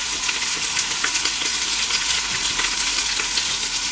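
Chopped onion and carrot sizzling in hot oil in a stockpot as they brown: a steady hiss with fine crackling.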